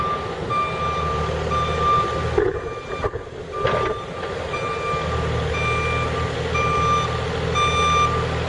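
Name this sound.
excavator alarm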